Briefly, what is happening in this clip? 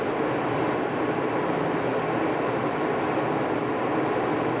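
Steady jet airliner cabin noise in flight: the even rush of engines and airflow heard from a window seat, unchanging throughout, with a faint steady hum.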